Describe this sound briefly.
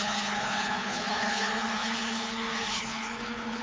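Several tuned two-stroke racing scooters revving hard around the track. Their high engine notes climb and drop over and over as they accelerate, brake and pass by, over a steady low hum.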